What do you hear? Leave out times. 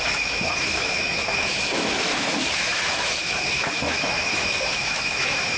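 A steady, high-pitched chorus of insects, with scattered crackles and pops from a burning wood fire.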